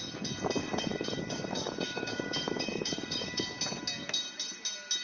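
Railroad crossing bell ringing in rapid, even strikes, about four a second, over the low rumble of a small park train rolling on its rails. The rumble drops away about four seconds in.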